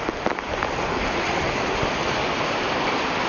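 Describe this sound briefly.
Muddy floodwater rushing along a street in a steady, loud torrent.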